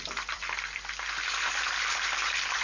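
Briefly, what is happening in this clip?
Chicken thighs coated in flour and beaten egg shallow-frying in hot oil in a frying pan.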